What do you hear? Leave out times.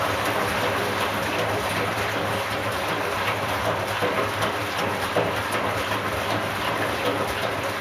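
Front-loading washing machine running a wash: water and suds sloshing in the turning drum over a steady low hum.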